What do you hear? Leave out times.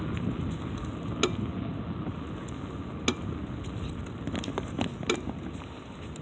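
Bicycle rolling over cracked asphalt: steady tyre and road noise with irregular clicks and rattles from the bike as it goes over the bumps.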